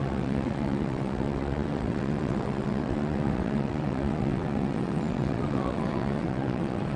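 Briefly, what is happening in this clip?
Steady low rumble of indoor shopping-mall ambience, with a murmur of distant voices mixed in.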